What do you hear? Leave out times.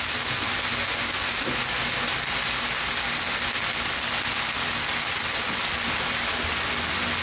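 Bok choy, carrots and other vegetables sautéing in olive oil in a skillet, sizzling steadily, with a few faint ticks.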